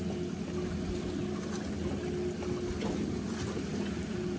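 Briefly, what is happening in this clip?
A boat's motor running steadily, a low even hum with a few faint clicks.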